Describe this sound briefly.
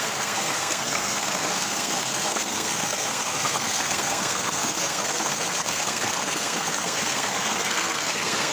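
River water cascading and rushing between boulders close up, a loud, steady rush.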